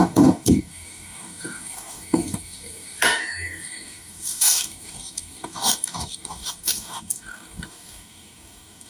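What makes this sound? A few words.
mortar and pestle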